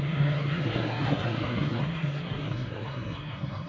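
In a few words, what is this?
engine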